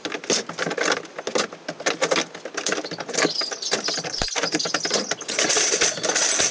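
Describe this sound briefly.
Dense, unbroken clatter of knocks, scrapes and clicks from wooden floorboards and rubble being handled and dropped during demolition of an old wooden floor.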